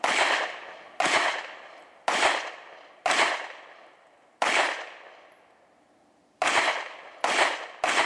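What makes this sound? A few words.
gunshot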